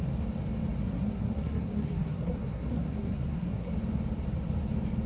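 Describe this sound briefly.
A motor vehicle engine idling steadily: an unchanging low hum.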